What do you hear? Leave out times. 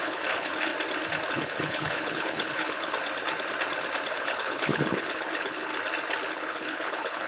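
Sewing machine stitching satin-stitch embroidery on fabric in a steady run.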